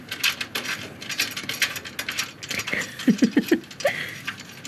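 Packaging rustling, with a dense run of small clicks and crinkles. About three seconds in comes a quick run of four short low calls, followed by one higher brief call.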